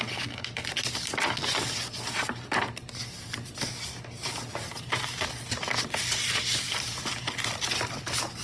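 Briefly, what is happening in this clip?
A large sheet of white paper being folded and creased by hand on a desk: rustling and crinkling in short, irregular bursts with sharp crackles.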